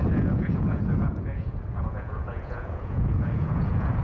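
Jet noise from an F/A-18C Hornet's twin General Electric F404 turbofans as the fighter flies its display overhead: a loud, steady sound with a deep low rumble.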